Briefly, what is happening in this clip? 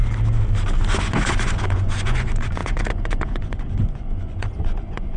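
Off-road vehicle's engine running steadily at low revs, heard from inside the cab.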